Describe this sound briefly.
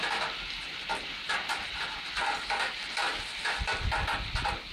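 Rain falling in a sunshower.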